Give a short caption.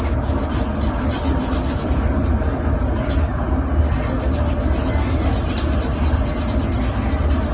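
Plastic fine-tooth comb scraping against the scalp in runs of quick, short scratchy strokes, loosening dry flakes.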